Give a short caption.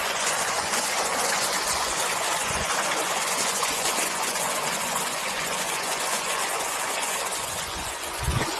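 Waterfall rushing.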